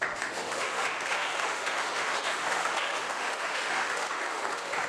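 Church congregation applauding: many people clapping together, breaking out suddenly just after the start and keeping up steadily.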